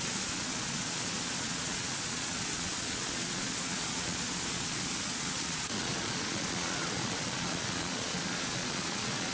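Waterfall pouring into a rocky plunge pool: a steady, even rush of falling water that cuts in sharply just after the start.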